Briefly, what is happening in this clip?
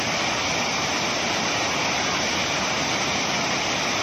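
Fast mountain river rushing over rapids.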